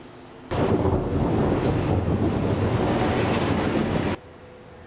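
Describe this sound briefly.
Thunder rumbling over heavy rain, switched in and out abruptly.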